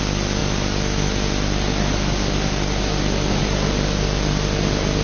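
Steady hiss with a low electrical hum underneath: the background noise of an old recording and its sound system, with no voice.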